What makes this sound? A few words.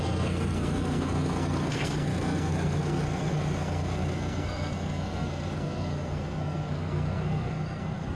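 truck engine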